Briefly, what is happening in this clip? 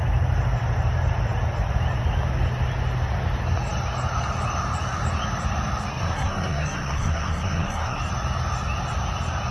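Outdoor ambience.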